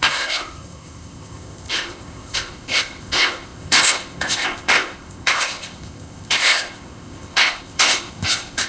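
Metal spatula and turner clanking and scraping on a hot flat-top griddle as a mound of fried rice is stirred and chopped, in irregular strikes that come faster toward the end, over a light sizzle of frying.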